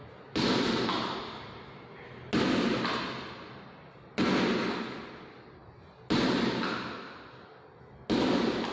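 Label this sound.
ball bounce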